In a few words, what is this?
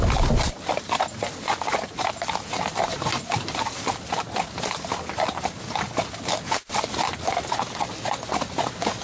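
horse hooves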